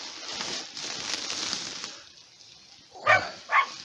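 Bubble-wrap packaging rustling and crackling as the metal-detector coil is lifted and handled, for about two seconds. Near the end, two short, sharp calls about half a second apart.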